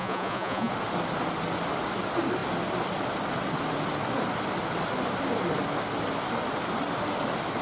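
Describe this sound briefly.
Steady rushing background noise with a faint murmur of people's voices underneath.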